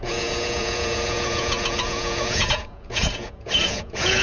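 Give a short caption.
Makita power drill driving screws to fix roof ridge tiles. The motor runs in many short trigger bursts.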